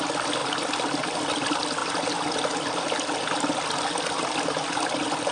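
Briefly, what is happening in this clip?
Small mountain brook babbling and trickling over rocks, a steady, unbroken flow of water.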